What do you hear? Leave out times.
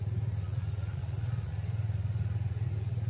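An engine idling steadily with a low, even hum.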